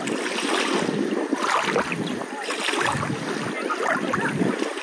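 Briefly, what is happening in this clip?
Small waves lapping and splashing at the water's edge in uneven swells, louder at moments, with some wind.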